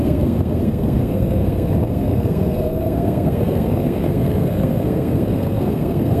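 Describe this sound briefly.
Porsche 911 GT3 lapping a racetrack at speed: its engine noise buried in a loud, steady low rush of wind and road noise on the onboard camera's microphone, with little change in level.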